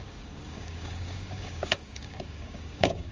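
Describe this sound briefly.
Plastic trim tool prying a hard plastic latch bezel out of a car's rear side trim panel.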